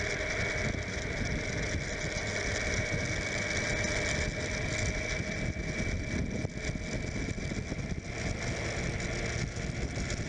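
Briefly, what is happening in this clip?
Suzuki GSF600 Bandit's inline-four engine running on the move, with wind noise over the microphone.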